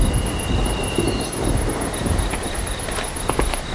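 Very high-pitched insect chirping in a rapid, even pulse of about nine chirps a second that stops shortly before the end, with a few faint clicks in the second half.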